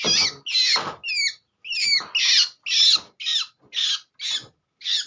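Young long-tailed shrikes (cendet) calling: a quick run of short, loud calls, about two to three a second, some with falling notes.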